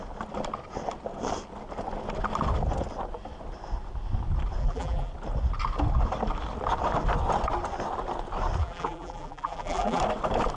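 Mountain bike riding down over bare rock and loose stones: tyres crunching on gravel and the bike clattering and knocking irregularly over the bumps, with a low rumble throughout.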